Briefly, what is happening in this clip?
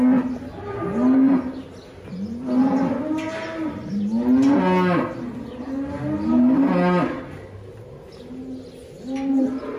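Dairy cattle mooing over and over in short calls.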